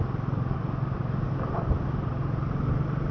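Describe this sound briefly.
Motorbike engine running steadily at cruising speed with a constant low hum, under wind rush and the hiss of tyres on a wet road.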